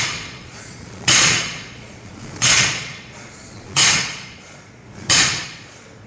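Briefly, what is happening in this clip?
Loaded barbell with rubber bumper plates striking the rubber gym floor in repeated touch-and-go deadlifts.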